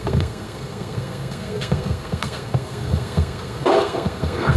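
Handheld camcorder handling noise and movement indoors: a low rumble with a few faint clicks and knocks, one sharper click midway and a short louder rustle near the end.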